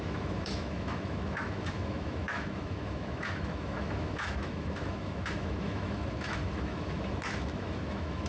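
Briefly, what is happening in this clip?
Indesit IDC8T3 condenser tumble dryer running: a steady hum from the turning drum.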